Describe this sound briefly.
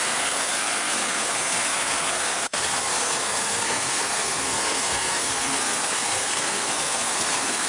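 Waterfall: a steady rush of falling water.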